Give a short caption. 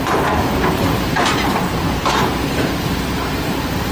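Kobelco SK200 hydraulic excavator's diesel engine running steadily while its bucket digs into sand and rock at the foot of the cliff, with irregular sharp metallic clanks and scrapes.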